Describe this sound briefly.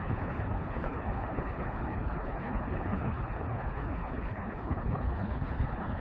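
Steady rushing roar of a fast, muddy river running through whitewater rapids, swelling louder at times.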